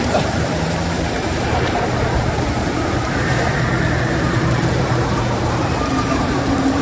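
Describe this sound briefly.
Steady wash of running water and water-park din with indistinct voices, broken by a few sharp knocks of the phone being handled.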